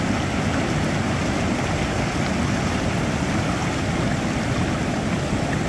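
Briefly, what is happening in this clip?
Steady rush of ocean surf breaking, with wind buffeting the microphone.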